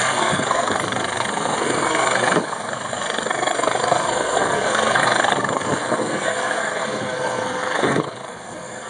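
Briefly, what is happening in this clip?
Rescue helicopter hovering close overhead: a steady rotor and engine noise with a faint high whine, broken by a few brief knocks.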